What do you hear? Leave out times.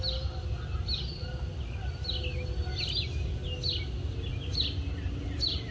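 Birds chirping faintly outdoors.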